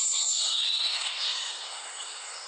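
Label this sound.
songbird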